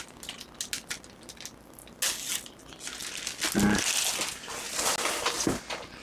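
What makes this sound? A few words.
plastic packaging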